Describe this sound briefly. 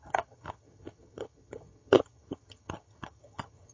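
Close-up crunching of lumps of grey-green clay being bitten and chewed.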